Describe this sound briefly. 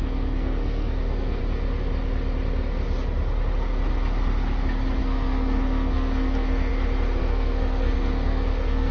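Renault Premium 320 DCI truck's straight-six diesel idling steadily, heard from inside the cab.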